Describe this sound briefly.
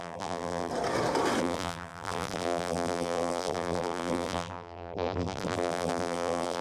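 Skateboard wheels rolling over pavement, the rolling pitch rising and falling with speed.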